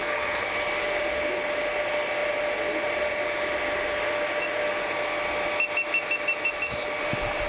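Cooling fans of a Creality Ender 3 V2 3D printer, the hotend fan and a fan in the base housing, running with a loud, steady whir and a whine. The owner believes the loudest is in the base, probably the power-supply fan.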